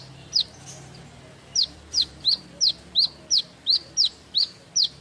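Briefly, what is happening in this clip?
Brown-throated sunbird (kolibri kelapa) singing.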